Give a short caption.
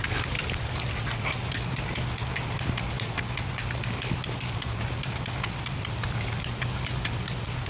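A dog chewing and tugging at a thick, frayed rope.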